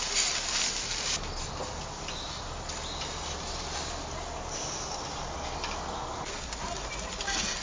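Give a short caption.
Beef skewers sizzling over a charcoal grill.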